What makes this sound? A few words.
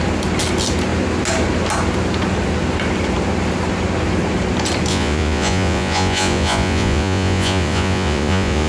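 torque wrench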